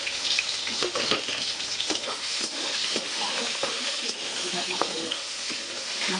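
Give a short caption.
Onion pakoras frying in a wok of hot oil: a steady, dense sizzle with sharper crackles and pops now and then.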